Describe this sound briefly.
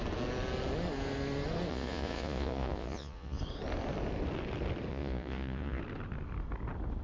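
KTM 200 EXC two-stroke enduro motorcycle engine being ridden hard through the gears, its pitch climbing and dropping at each shift.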